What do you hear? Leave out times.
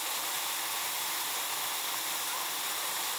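Water pouring steadily into a polar bear pool and churning the surface: a constant, even rushing hiss.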